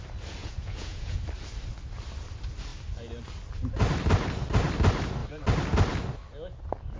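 A quick run of about six gunshots, about halfway through and lasting two seconds, over a steady low wind rumble on the microphone.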